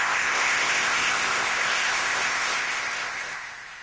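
Audience applauding: dense, even clapping that starts to die away near the end.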